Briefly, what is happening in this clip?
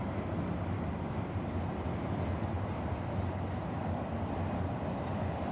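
Hamburg S-Bahn electric multiple-unit train rumbling across a steel truss railway bridge, a steady loud rumble with a deep low hum underneath.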